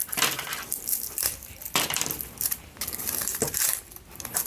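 Aluminium foil shield of a coaxial cable being peeled and torn off by hand, crinkling and crackling in several irregular bursts.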